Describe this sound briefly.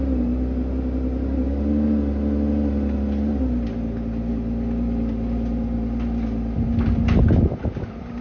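Porsche 992 GT3's flat-six engine starting and running at a steady idle inside an enclosed car trailer, exhaust vapour showing it is a cold start.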